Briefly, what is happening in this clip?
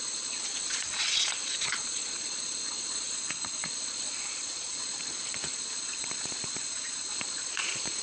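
Steady high-pitched insect chorus, drawn out without a break, with a few sharp clicks and brief scrapes as hands work the line on the gravel close by.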